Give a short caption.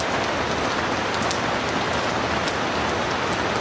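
Steady heavy rain falling on a surface, an even wash of sound sprinkled with scattered individual drop ticks.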